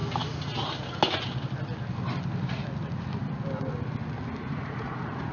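Shredded vegetables sizzling in a large street-vendor's wok, with a metal ladle knocking and scraping against the wok several times in the first second or so, the loudest knock about a second in; then steady sizzling.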